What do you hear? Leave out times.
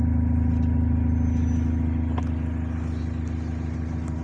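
Diesel engine of an Alexander Dennis single-deck bus, heard from inside the passenger cabin as the bus drives along.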